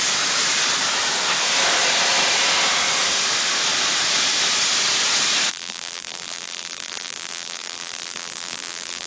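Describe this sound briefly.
Soda blasting nozzle hissing steadily and loudly as a low-pressure jet of blast media scours scale off a stainless steel heat exchanger plate.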